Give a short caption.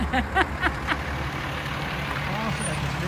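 A vehicle engine idling with a low, steady hum.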